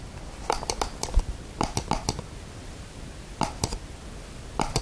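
A series of short, sharp clicks at irregular intervals, some in quick pairs or threes, over an otherwise very quiet background.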